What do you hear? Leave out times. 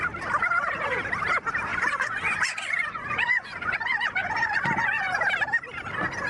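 A crowd of young people whooping and yelling excitedly all at once, many high voices wavering in pitch over one another without a break.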